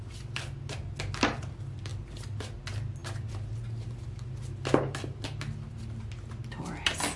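A deck of oracle cards being shuffled by hand: a run of light clicks and snaps as the cards riffle and slap together, with sharper snaps about one and a half seconds in and about four and a half seconds in. A low steady hum runs underneath.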